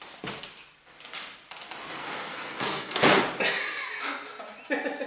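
Knocks and clatter from a long pole and ropes being worked down inside a floor hatch, with a louder, longer burst of scraping noise about three seconds in.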